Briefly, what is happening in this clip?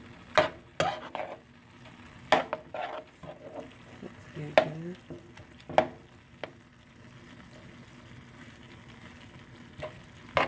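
Metal spoon stirring and scraping ground meat around a nonstick frying pan, in irregular strokes and taps against the pan, over a low sizzle of the meat frying.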